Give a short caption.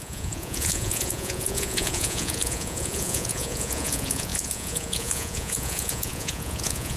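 Small lundu catfish wriggling and flapping in a landing net on wet mud.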